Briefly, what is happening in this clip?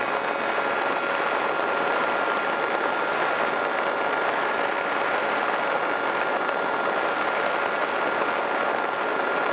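Skywalker RC plane's 910kv brushless electric motor and propeller in flight, heard through its onboard camera: a steady whine over a rush of wind noise, holding one pitch throughout.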